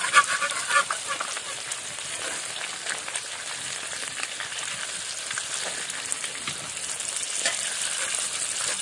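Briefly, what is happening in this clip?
Two eggs frying in hot oil in a black wok.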